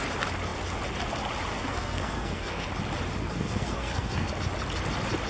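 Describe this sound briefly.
Wind buffeting the microphone over the wash of sea water, with a low steady rumble underneath and a few brief stronger gusts.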